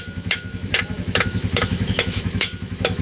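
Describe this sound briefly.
Hammer tapping the rim of a cylinder bore on an Isuzu 4BC2 engine block.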